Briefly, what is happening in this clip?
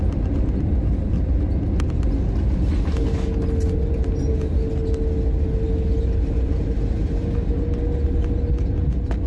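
Airliner cabin noise as the plane rolls on the ground after landing: a loud, steady low rumble of the wheels and engines.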